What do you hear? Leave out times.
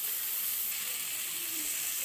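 Drumstick (moringa) pieces, onion and tomato frying in hot oil in a kadai: a steady sizzling hiss.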